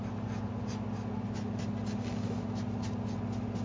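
Damp paper towel wiping wet glue squeeze-out off a guitar's lacquered side along freshly glued, taped binding: a run of quick, irregular rubbing strokes over a steady low hum.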